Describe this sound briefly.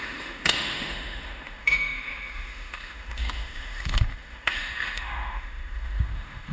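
Hockey skates scraping and carving on rink ice, with several sharp clacks of stick and puck, heard from a body-worn camera whose microphone picks up a low rumble of movement.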